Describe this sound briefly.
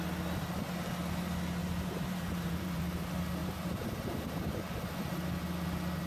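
LeRoi wellhead gas compressor running steadily: a continuous low, engine-like drone with a thin, steady high whine on top.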